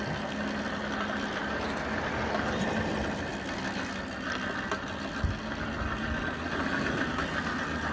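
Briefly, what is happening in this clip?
Unmuffled two-stroke motorized-bicycle engine running under way.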